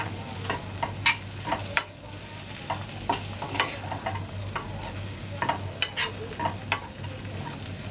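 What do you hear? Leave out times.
A metal spoon stirs diced boiled potatoes frying in oil in a pan, with a steady sizzle and frequent sharp scrapes and taps of the spoon against the pan. A low steady hum runs underneath.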